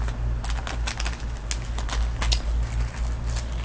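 Thin plastic packaging crinkling as it is handled, in quick irregular crackles and clicks.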